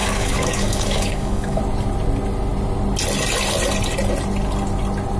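Pickling brine being poured off from jars of cucumbers through a perforated draining lid, heard as two short pours of splashing liquid, each about a second long, the second about three seconds in, over a faint steady hum.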